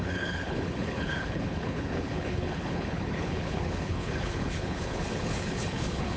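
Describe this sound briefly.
CSX freight train's covered hopper cars rolling past close by: the steady noise of steel wheels running over the rails, with no break or change in level.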